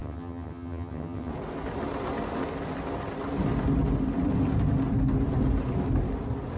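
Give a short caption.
Steady rain falling.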